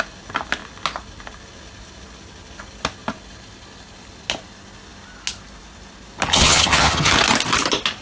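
Plastic bag of dried brown lentils crinkling as it is handled: scattered light crackles, then a louder spell of rustling and crackling with a couple of knocks about six seconds in.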